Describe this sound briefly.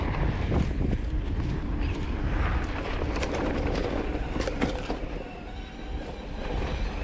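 Orbea Wild full-suspension e-mountain bike clattering over a rough rocky trail: tyres on loose rock, with constant rattling and many sharp knocks from the bike over a low rumble.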